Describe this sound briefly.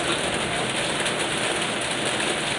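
Steady rain falling from a thunderstorm.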